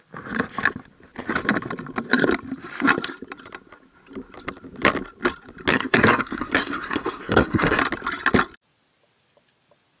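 Handling noise of a camera being lowered into the sea: irregular knocks, scrapes and rustling with water sloshing at the surface, cutting off suddenly near the end.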